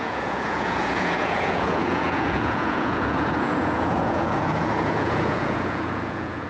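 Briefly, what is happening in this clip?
Road traffic noise.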